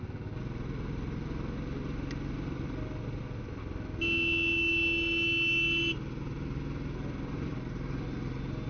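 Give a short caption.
Motorcycle engine running steadily while riding.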